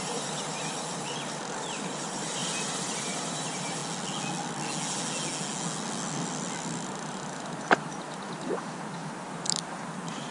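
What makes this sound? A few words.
birds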